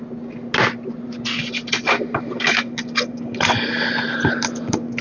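Hands handling trading cards on a glass tabletop: a sharp tap about a second in, then a run of clicks, scrapes and rustles. A faint steady low hum runs underneath.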